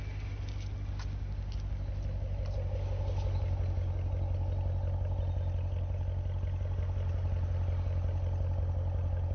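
2019 Chevrolet Corvette Stingray's 6.2-litre LT1 V8 idling steadily, heard at its quad exhaust tips. The exhaust valves are held open by the pulled exhaust-valve fuse, so the idle is loud.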